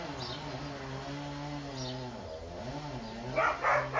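A dog barks three times in quick succession near the end, over a steady low droning hum.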